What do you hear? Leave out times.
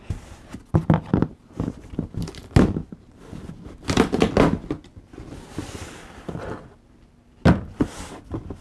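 A taped cardboard box being opened: scissors cutting the packing tape, tape tearing and cardboard flaps rustling and knocking as they are pulled open, in a string of short irregular bursts and sharp knocks.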